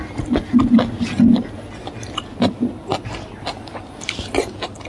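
Chewing and biting of fried pork, with many short wet mouth clicks.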